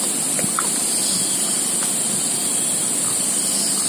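Steady background hiss with a constant high-pitched drone and no distinct event.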